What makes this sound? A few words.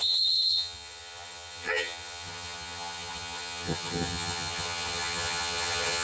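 whistle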